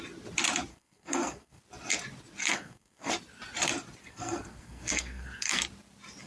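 A 12-needle sewing machine turned over slowly by hand at the handwheel for its first stitch: soft, separate mechanical clicks about one and a half a second as the needle bar and loopers move.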